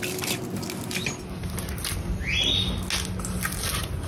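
Stiff maida-and-semolina dough being kneaded by hand in a stainless steel bowl after a little water has been worked in: irregular soft sticky squelches and small clicks. There is one brief rising squeak about two seconds in.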